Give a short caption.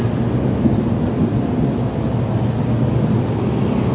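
Steady road traffic, the low rumble of passing car and truck engines.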